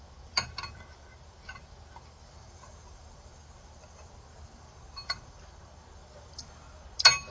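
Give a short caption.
Spoon clinking against a cereal bowl: scattered single clinks, each with a short ring.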